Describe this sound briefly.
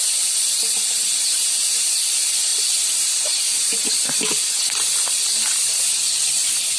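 Steady high hiss of outdoor background noise.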